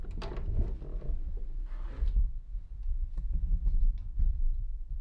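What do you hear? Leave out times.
A person walking while carrying a handheld camera: low thudding footsteps and handling rumble.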